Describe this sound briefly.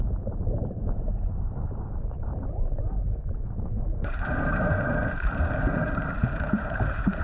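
Wind rushing over the microphone with water noise, as on a moving boat.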